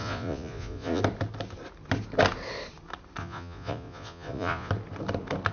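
Rubik's cube layers being turned by hand: a run of quick, irregular plastic clicks and rattles as the faces are twisted.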